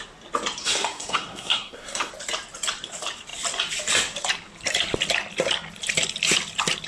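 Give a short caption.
Alaskan Malamute lapping water fast from a stainless steel bowl.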